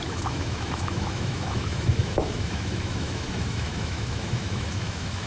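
Liquid poured from a small metal pot into a small brass cup, with faint trickling ticks, then two sharp knocks of metalware being set down on the table a few tenths of a second apart, over a steady low rumble.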